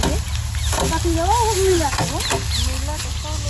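Bundles of harvested rice stalks beaten against a wooden plank to thresh the paddy by hand: a few sharp, irregularly spaced strikes, each a dry thwack.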